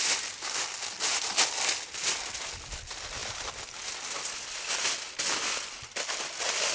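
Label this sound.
aluminium foil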